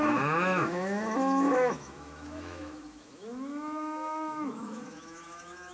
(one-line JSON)
{"title": "Les Bondons, France - Hungry cows", "date": "2016-04-29 07:30:00", "description": "Near a farm, the cows are hungry. They call the farmer loudly !", "latitude": "44.37", "longitude": "3.60", "altitude": "808", "timezone": "Europe/Paris"}